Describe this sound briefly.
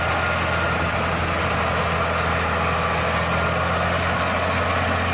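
Scania truck's diesel engine running steadily while pulling two loaded side-tipper trailers: a deep, even drone with no change in pitch over a broad rumble of road noise.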